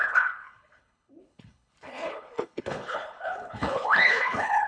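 Girls laughing and shrieking, with a few sharp smacks in between; there is a short lull about a second in.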